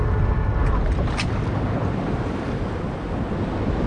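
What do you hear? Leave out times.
Wind buffeting the microphone and sea noise around a small open boat in rough water, with a few sharp clicks and knocks.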